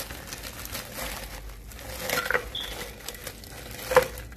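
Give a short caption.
Crushed ice being shaken out of a plastic zip bag into a glass blender jar. The bag crinkles, and the ice pieces clink and rattle against the glass on and off.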